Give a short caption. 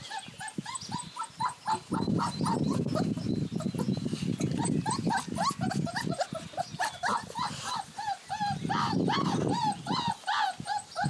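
American Akita puppies yipping and whimpering in play: many short, high, squeaky cries in quick succession.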